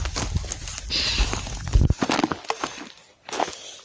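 Footsteps through snow and brush, with rustling and scattered clicks and one louder thump about halfway through.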